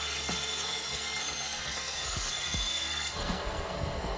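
Bandsaw cutting through a wooden block: a dense, high hiss from the blade in the wood over the saw's steady motor hum. The cut ends a little past three seconds in, and the saw runs on without load.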